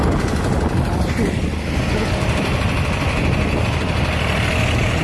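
Farm tractor's diesel engine running close by as it drives along the road, mixed with steady road and wind noise from the moving vehicle.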